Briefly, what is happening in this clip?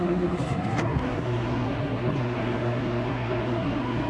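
Steady cabin hum of an MTR Airport Express CAF train carriage: several constant tones over an even wash of machinery and ventilation noise, with no change in level.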